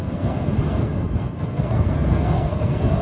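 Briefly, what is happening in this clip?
Strong wind blowing steadily, with a deep rumble and a wavering howl over it.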